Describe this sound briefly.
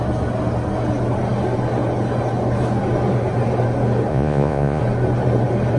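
LG front-loading washer-dryer running an empty cleaning cycle: a steady, quiet low hum from the drum motor.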